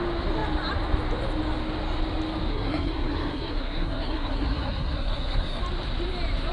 Walking in the Street, Traffic Sound